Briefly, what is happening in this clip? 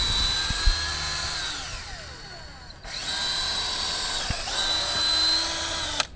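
DeWalt cordless drill running in two long runs into a wooden 4x4 post, with a high motor whine.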